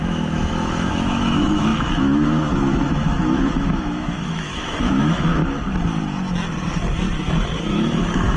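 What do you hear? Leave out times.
2014 Honda CRF250 motocross bike's single-cylinder four-stroke engine heard from the rider's helmet camera, revving hard, its pitch rising and falling over and over as the throttle opens and closes.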